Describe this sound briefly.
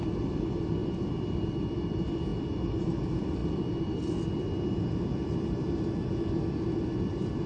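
Cabin noise of a Ryanair Boeing 737's CFM56 jet engines running at taxi power, heard from a window seat inside the cabin: a steady low drone with a thin, steady high whine over it.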